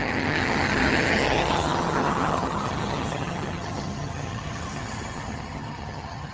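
A car passing on a nearby road: tyre and engine noise that swells, peaks about two seconds in with a falling pitch, then slowly fades away.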